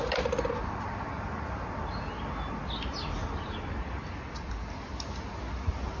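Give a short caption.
A model garden-railway locomotive and its van rolling past on the track.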